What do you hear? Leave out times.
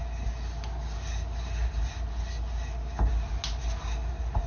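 Wooden rolling pin rolling out pizza dough on a wooden board: a soft, steady rubbing, with an occasional light knock.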